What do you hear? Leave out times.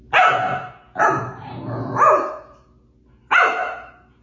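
Pomsky barking at her owner, who has frozen mid-play.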